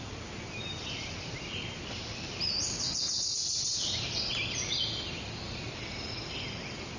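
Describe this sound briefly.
Outdoor ambience of small birds chirping and twittering over a steady low background noise.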